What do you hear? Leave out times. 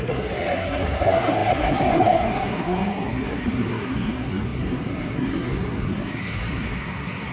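Sydney Trains double-deck electric train pulling away from the platform over a low rumble.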